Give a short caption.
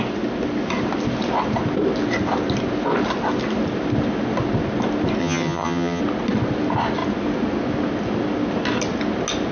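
Eating sounds: quiet chewing of vegetable pancake, with scattered light clicks and scrapes of a metal spoon and fork against a wooden plate. A faint steady hum runs underneath.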